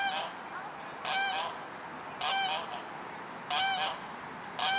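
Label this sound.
goose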